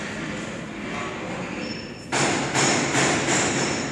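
Horizontal flow-wrap packing machine running with a steady mechanical clatter. About two seconds in it gets louder and pulses rhythmically, roughly two to three times a second.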